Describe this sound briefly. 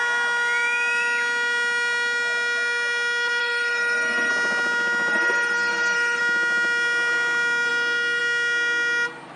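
Car horn stuck on, blaring one continuous steady tone from the burning car, the kind of horn that sounds on its own when fire shorts the car's wiring.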